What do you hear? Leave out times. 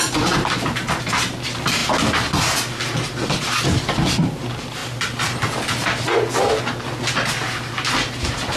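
Llewellin setter puppies playing: a few short whimpers and yips scattered through, with many quick clicks and scuffles as they move and tussle on the tile floor.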